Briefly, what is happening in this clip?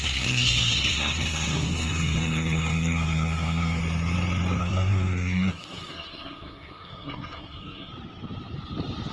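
Large Sumitomo hydraulic excavator's diesel engine working as it digs and loads a dump truck, an uneven low rumble.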